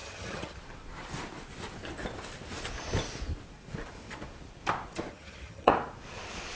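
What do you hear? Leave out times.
Parts being handled on a stone kitchen countertop: a few sharp knocks and clinks as things are picked up and set down.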